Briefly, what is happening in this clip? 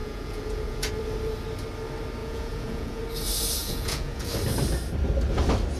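ES2G Lastochka (Siemens Desiro RUS) electric multiple unit running on the line, heard from inside the car: a steady rumble of wheels on rail with scattered rail-joint clicks.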